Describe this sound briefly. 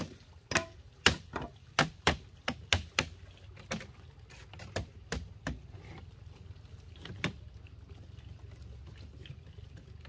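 Sharp knocks of nails being hammered into bamboo fence slats and posts, coming in quick runs of several blows with short pauses between them.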